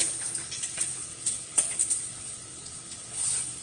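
Bacon frying in a skillet: a faint steady sizzle with scattered crackles and pops of spitting fat. A brief rustle about three and a half seconds in.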